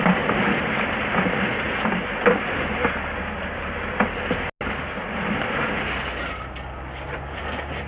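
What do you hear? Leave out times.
Drain-inspection camera and its push rod being pulled back through a sewer pipe.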